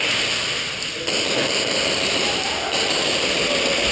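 Airsoft guns firing in a large warehouse, the shots echoing off the walls and ceiling.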